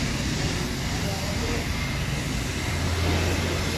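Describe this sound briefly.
Steady hissing noise at a ship-breaking yard, with a low hum that comes and goes and a few faint knocks.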